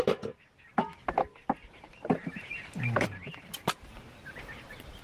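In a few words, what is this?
spray can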